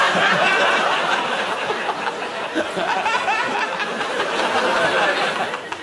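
A studio audience laughing together, the laughter dying down near the end.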